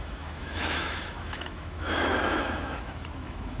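A person breathing close to the microphone: a short breath in about a second in, then a longer breath out about two seconds in.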